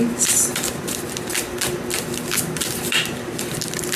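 A tarot deck being shuffled by hand so that one card can be drawn: a string of irregular soft card clicks and snaps.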